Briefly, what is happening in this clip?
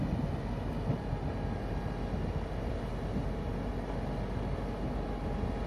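Heavy diesel engine of a Holmer Terra Variant 600 beet transporter running steadily as it drives across the field.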